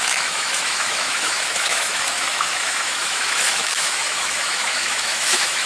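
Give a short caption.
Shallow rocky stream running steadily, with scattered short splashes and clicks from hands picking snails among the stones and handling a banana leaf.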